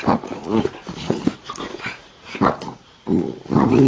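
Small curly-coated dog giving a series of short barks and growls, about five separate bursts, the last near the end the longest.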